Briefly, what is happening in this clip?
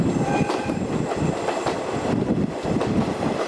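Ride noise of a locomotive-hauled 50-series passenger coach on the move: a steady rumble with wheels clattering over the rail joints.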